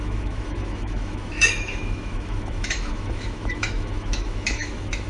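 Garlic cloves dropped one by one into a small steel mortar, giving light metallic clinks. A louder, briefly ringing clink comes a little under one and a half seconds in, then about six quicker, lighter clinks follow in the second half.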